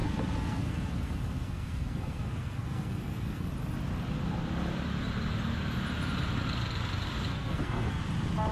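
Steady rumble of a Honda ADV160's single-cylinder scooter engine riding slowly in town traffic, mixed with wind noise on the bike-mounted camera and the engines of surrounding motorcycles. A short beep sounds near the end.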